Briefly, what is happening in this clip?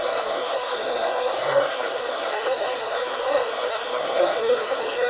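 Steady, narrow-band hiss like radio static.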